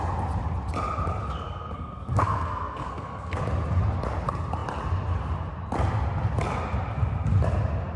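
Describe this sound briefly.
Pickleball paddles hitting the plastic ball and the ball bouncing on an indoor hard court, from several games at once.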